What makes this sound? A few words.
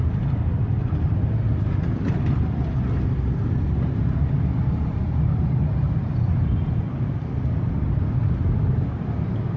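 diesel locomotive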